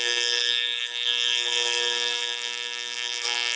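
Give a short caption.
AC TIG welding arc on aluminium from a Miller Dynasty welder, buzzing. The current is pulsed by hand with the foot pedal between 120 amps and a low setting, so the buzz swells and falls.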